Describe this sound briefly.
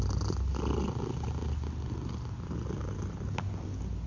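Domestic cat purring steadily, with a few faint ticks.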